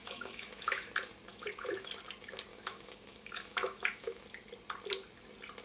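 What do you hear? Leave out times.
Thin stream of water from a kitchen faucet trickling into a stainless steel sink.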